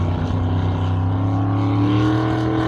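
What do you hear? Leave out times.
Racing jet boat engine running hard at high revs.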